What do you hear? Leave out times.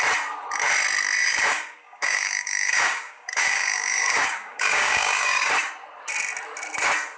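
Bench-grinder abrasive wheel on an automatic band-saw-blade sharpener grinding a sawmill band saw blade tooth after tooth.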